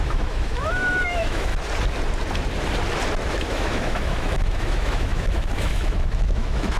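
Steady wind buffeting the microphone and water rushing along the bow of a sailing catamaran under way, with a brief rising high-pitched call about half a second in.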